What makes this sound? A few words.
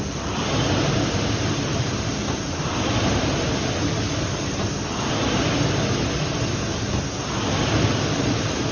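rowing machine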